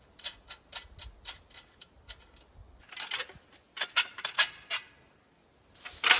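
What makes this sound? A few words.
tree stand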